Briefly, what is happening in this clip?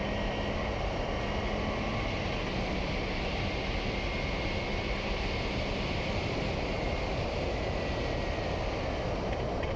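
Yamaha YXZ1000R side-by-side's three-cylinder engine running under way on a dirt road, with heavy wind and road noise.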